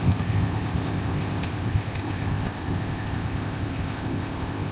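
Steady low machine hum, even and unchanging, with a few faint light clicks over it.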